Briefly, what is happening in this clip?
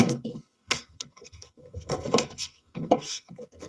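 Garlic and onion being grated on a flat stainless steel hand grater resting on a steel tray: short runs of rasping strokes with brief pauses. A few sharp metallic knocks come from the grater and tray.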